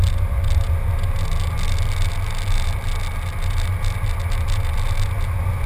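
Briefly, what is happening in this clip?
Low, uneven rumble of a car driving slowly, picked up through a camera mounted on its hood.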